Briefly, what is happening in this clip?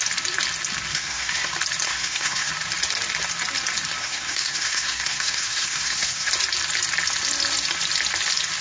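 Sausage slices frying in hot oil in a non-stick pan.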